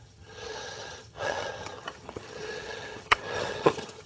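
A person breathing close to the microphone, with two sharp clicks, about three seconds in and just before the end.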